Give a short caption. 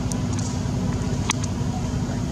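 Steady low rumble and hiss of outdoor background noise.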